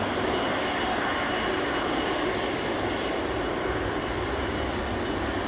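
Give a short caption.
Boeing 777-200ER's twin Pratt & Whitney PW4000-series turbofans at takeoff power as the jet departs, heard from behind: a steady jet roar.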